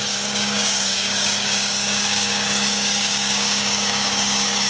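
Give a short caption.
Diesel pulling tractor's engine running hard at high revs under full load as it drags a weight-transfer sled.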